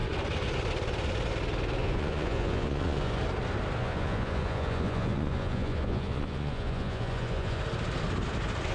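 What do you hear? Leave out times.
Kart engine running steadily at speed under a dense rush of noise.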